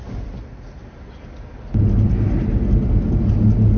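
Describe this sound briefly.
Car engine and road noise heard from inside the cabin.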